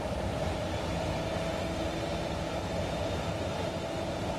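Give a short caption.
Claas Jaguar 970 forage harvester chopping maize, its MAN V8 engine running steadily under load with a constant whine over the engine note.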